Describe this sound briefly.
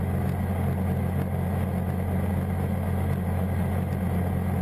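Airbike ultralight's engine and propeller running steadily in cruise flight: a constant deep hum with its overtones, holding one pitch without any change in power.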